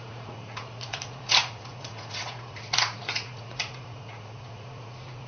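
Scattered sharp clicks and crinkles of small plastic packaging being opened: a new Q-site needleless IV connector coming out of its wrapper. A steady low hum runs underneath.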